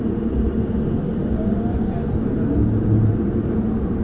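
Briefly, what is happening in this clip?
Cabin noise of an MZK Gorzów line 4 city transit vehicle in motion: a steady running drone.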